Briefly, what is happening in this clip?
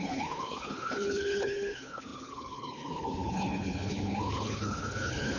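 Police car siren sounding in wail mode.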